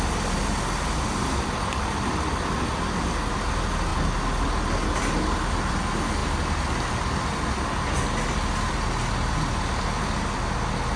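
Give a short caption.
ScotRail diesel multiple unit, two units coupled, moving past and pulling away with its diesel engines under power.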